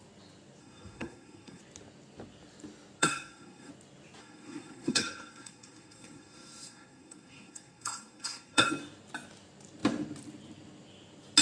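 A metal spoon knocking and scraping in a stainless-steel mixing bowl: a run of separate sharp clinks, several ringing briefly, the loudest near the end.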